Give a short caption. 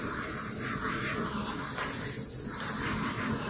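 Small handheld butane torch hissing faintly and steadily as its flame is played over wet epoxy resin.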